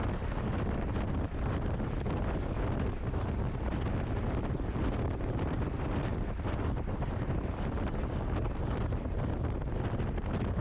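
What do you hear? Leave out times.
Steady wind rushing over the microphone of a camera mounted on a track bicycle riding at speed around a velodrome.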